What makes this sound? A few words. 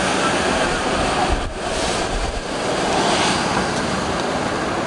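traffic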